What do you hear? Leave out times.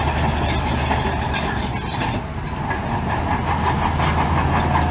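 Heavy diesel earthmoving machinery running steadily under load.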